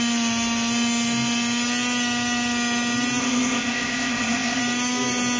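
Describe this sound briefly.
Small DC motor of a homemade smoke machine running steadily with an even, unchanging hum.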